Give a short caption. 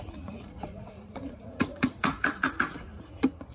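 Plastic plates and bowls knocking together as they are handled.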